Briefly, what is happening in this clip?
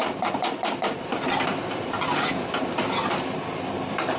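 Steel ladle stirring soya chunks in thick tomato masala in a metal pot, scraping and clinking against the pot's sides again and again.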